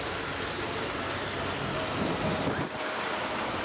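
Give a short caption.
Steady wind noise on the microphone, mixed with the hum of street traffic.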